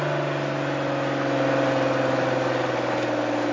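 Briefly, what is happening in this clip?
Exhaust of a 1998 Acura NSX-T's 3.2-litre V6 through a GT lightweight aftermarket exhaust, heard close up at the tailpipes.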